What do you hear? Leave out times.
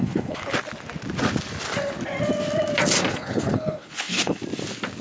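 Corrugated tin roofing sheet being shifted and pushed down into place by hand, giving scattered knocks, rattles and scrapes of the thin metal.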